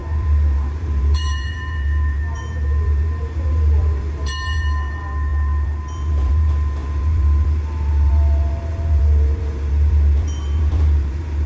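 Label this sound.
bell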